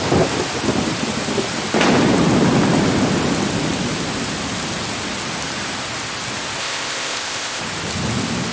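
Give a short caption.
Steady rain with several rolls of thunder.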